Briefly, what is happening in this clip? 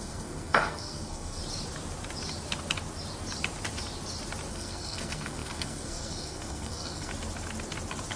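Layered office-and-park ambience.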